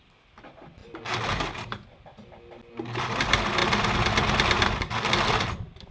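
Electric home sewing machine stitching: a short burst of stitches, then a longer, louder run of about three seconds. The machine is tacking closed the end of a narrow rolled cotton strip.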